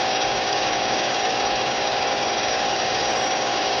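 EMCO lathe running steadily, its spindle drive giving a constant whine, while a boring bar takes a light finishing pass of about five thousandths inside a spinning plastic workpiece.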